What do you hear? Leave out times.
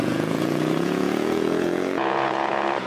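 Small single-cylinder four-stroke 150cc pitbike engine revving as the bike rides off.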